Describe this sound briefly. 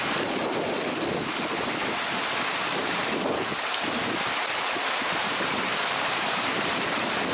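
Steady rushing of a mountain stream's water flowing over rocks, loud and unbroken.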